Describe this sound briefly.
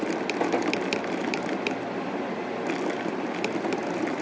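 Office room noise with scattered clicks and knocks.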